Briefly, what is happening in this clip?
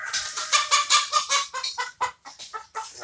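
Chicken clucking.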